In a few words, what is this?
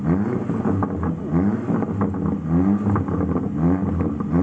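car exhaust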